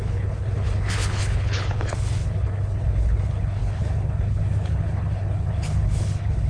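Steady low rumble of a car heard from inside the cabin, with a few faint rustles and clicks.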